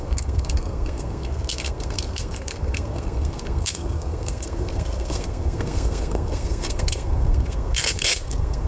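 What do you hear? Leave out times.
Adhesive tape being pulled off the roll and wound around a wooden crossbar to lash it to the shelter poles, in many short raspy pulls that come in clusters.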